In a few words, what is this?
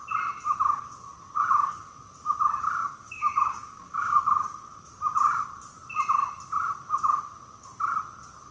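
bird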